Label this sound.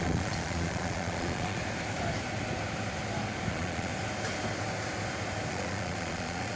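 grapple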